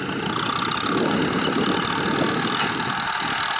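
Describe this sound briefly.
Kubota M6040SU tractor's four-cylinder diesel engine running under load as it pulls a disc plough through dry, sandy soil.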